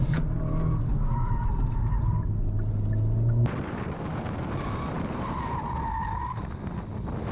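Hyundai Elantra N's turbocharged four-cylinder engine pulling steadily under load, heard from inside the cabin, with a drawn-out tyre squeal. About three and a half seconds in, the sound changes to tyre and wind rush close to the front wheel, with another long tyre squeal.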